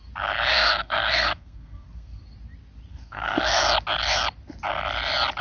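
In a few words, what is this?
kingfisher chick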